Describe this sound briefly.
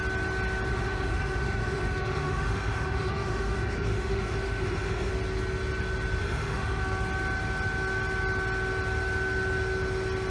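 Soilmec SM-14 mini piling rig running steadily: a constant engine rumble with a steady high whine from its machinery.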